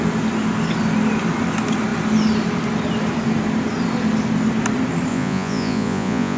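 Steady outdoor background hum, with several short bird chirps that fall in pitch and a few faint clicks.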